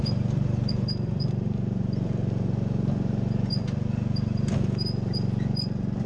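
Lawn mower engine running steadily while towing a wagon, with repeated short high-pitched squeaks and a sharp knock near the end.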